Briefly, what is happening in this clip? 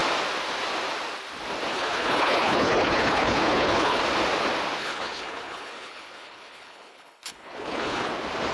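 Ocean surf sound.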